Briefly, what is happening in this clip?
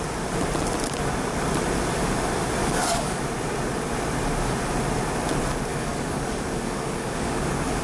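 Steady road noise heard inside a car on the move, a low rumble of engine and tyres on the road surface. A few short knocks rise above it.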